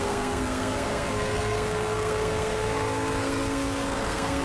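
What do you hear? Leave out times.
NASCAR-style stock car V8 running hard at speed on an oval, heard from inside the cockpit over steady wind and road roar.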